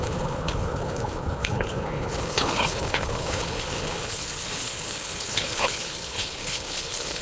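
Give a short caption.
Leftover marinated pork ribs and rice frying on a round griddle pan over a portable butane stove, sizzling steadily.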